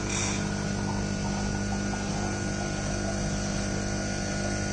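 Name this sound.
espresso machine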